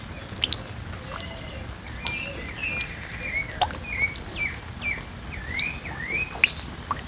Soundscapes > Nature
Rain falling into a puddle and birds in the background
Recorded with a Rode NTG microphone in my backyard during a light drizzle
argentina, birds, lluvia, pajaros, rain